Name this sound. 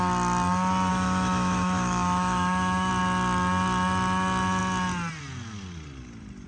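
brush cutter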